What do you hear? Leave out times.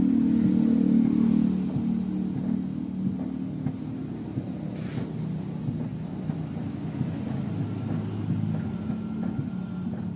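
Automatic paint-tinting machine running its colorant pump while it dispenses red tint into a pail of base paint.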